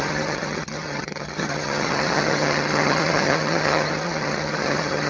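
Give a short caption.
Johnson 90 hp V4 two-stroke outboard running steadily with the boat underway, a constant engine hum over the rush of water and wind.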